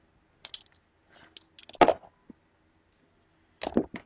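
Duct tape rolls and craft items being packed into a storage box by hand: scattered light clicks and taps, with one sharp knock about halfway through.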